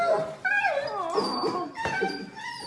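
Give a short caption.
Large dog whining and crying in a run of high, wavering whines, one after another: the excited cries of a dog greeting its returning owner.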